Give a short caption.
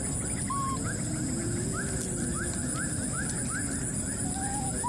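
Outdoor ambience over a constant low rumble.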